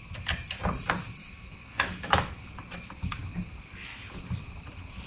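Scattered light clicks and knocks as a replacement saw chain is worked by hand onto the bar of a Husqvarna 450 Rancher chainsaw.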